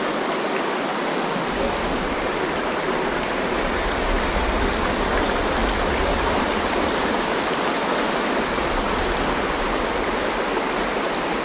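Shallow rocky river running over stones and small rapids: a steady rushing of water.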